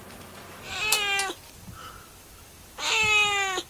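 A domestic cat meowing twice: a short meow about a second in, then a longer one about two seconds later, each sagging a little in pitch at the end.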